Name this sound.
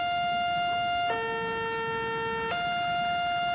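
level crossing alarm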